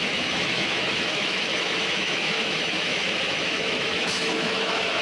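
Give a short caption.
Haffner DGS 187 double mitre saw running: a loud, steady whirring of its motors and spinning blades, with four short sharp clicks scattered through.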